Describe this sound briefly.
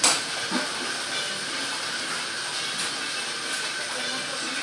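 Steady hiss of commercial bakery ventilation and oven fans, with a constant high whine running through it. A few sharp knocks stand out, about four in all.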